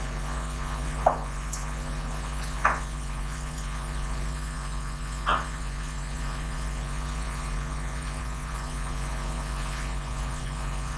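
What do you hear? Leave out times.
Steady electrical mains hum, with a few short knocks or clicks scattered through.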